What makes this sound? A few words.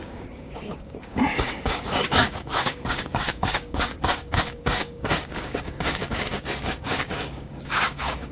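rubbing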